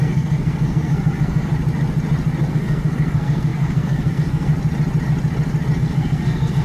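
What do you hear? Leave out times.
Meter-gauge diesel locomotive idling close by: a steady, loud, low engine hum with a fast, even pulse.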